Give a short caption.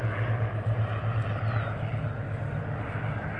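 Propeller airplane flying past.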